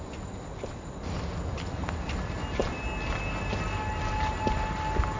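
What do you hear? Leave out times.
Footsteps on a paved sidewalk, irregular and fairly faint, over a steady low hum.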